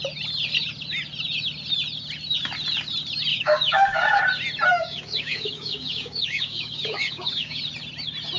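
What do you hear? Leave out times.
A flock of chicks and ducklings peeping without pause in many quick, high chirps.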